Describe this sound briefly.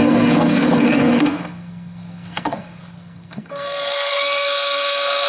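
Metal lathe cutting threads on an aluminium part.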